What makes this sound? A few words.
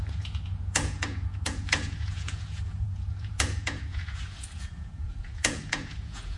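ratchet wrench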